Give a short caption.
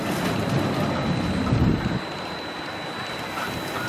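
Spinning roller coaster cars rolling along a steel track, a steady rumble with wind on the microphone.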